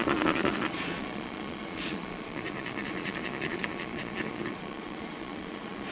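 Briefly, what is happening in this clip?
A penny scratching the coating off a lottery scratch-off ticket in quick, rapid strokes.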